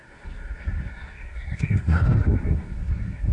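A bird's short honking calls about one and a half seconds in, over a low, uneven rumbling noise.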